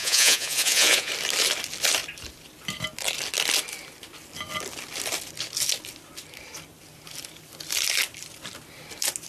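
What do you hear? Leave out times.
Crisp lettuce leaves torn apart by hand: a run of irregular crackling tears and crunches, with a sharp snap now and then.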